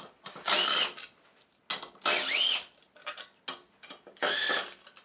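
Cordless driver backing out the bolts that hold a CNC fixture to its subplate, in three short runs of about half a second each, the motor's whine rising and falling with each trigger pull.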